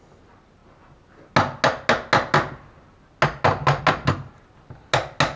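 A car alternator's metal housing being struck with a hammer to knock it apart, in quick runs of about five sharp taps at roughly four a second with short pauses between. A new run of taps starts near the end.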